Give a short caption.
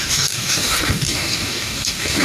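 Hands dressing a plastic fashion doll.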